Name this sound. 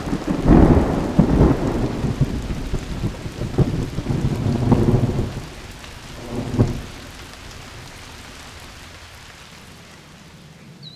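thunderstorm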